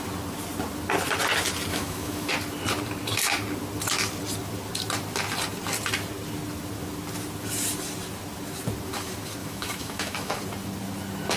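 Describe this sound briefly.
Light, irregular clicks and taps of tiny laptop screws and small hand tools being handled on and around the laptop's bottom case.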